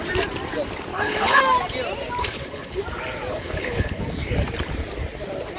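People's voices while bathing in a river: one high, wavering call or shout about a second in and another at the very end, with quieter talk between, over a low rumble.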